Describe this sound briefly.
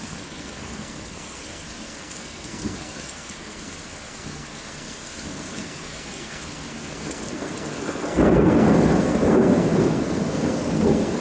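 Thunder during steady rain.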